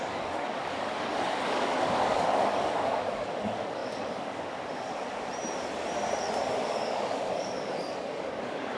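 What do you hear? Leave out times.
City street ambience.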